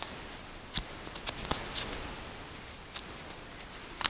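Small parts being handled on paper: a rubber gasket and small metal switch parts picked up and set down, giving a few light clicks and taps, the sharpest one near the end.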